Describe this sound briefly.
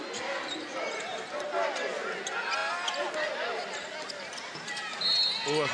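Basketball game in a gym: the ball dribbling and bouncing on the hardwood court, with players' and crowd voices calling out.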